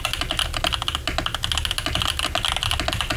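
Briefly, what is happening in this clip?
Mechanical keyboard typed on steadily: a stack-mounted Mode65 aluminium-cased board with lubed Designer Studio White Jade tactile switches on an FR4 plate and PBT keycaps. Rapid, continuous keystrokes with a few short pauses.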